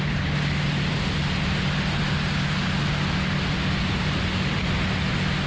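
Turbocharged Rotax 915iS engine and propeller of a VL3 Evolution ultralight at high climb power just after takeoff, heard from outside under the wing. A steady low engine drone sits under a loud, even rush of wind.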